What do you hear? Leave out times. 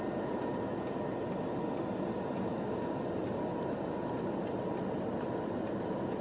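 Airliner cabin in flight beside the turbofan engine: steady jet engine and rushing air noise with a faint steady whine.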